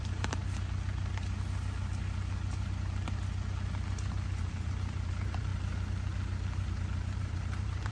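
Toyota Hilux pickup's engine idling steadily, with a few scattered light clicks over it.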